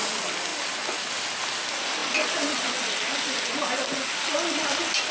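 Food frying on a hot cooking surface, a steady sizzling hiss. Two sharp clicks, one about two and a half seconds in and the louder one near the end.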